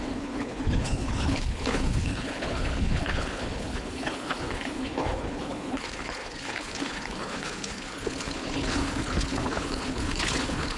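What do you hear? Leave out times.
Mountain bike riding down a dirt trail: a continuous rolling noise with scattered clicks and rattles over bumps, a steady buzz underneath, and surges of low wind rumble on the microphone.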